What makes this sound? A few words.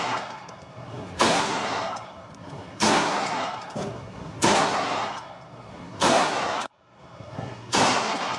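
pistol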